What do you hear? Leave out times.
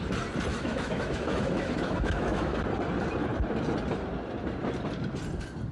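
Heritage passenger carriages of a steam train rolling past close by, their wheels clicking and rattling over the rail joints in a dense, loud, steady clatter.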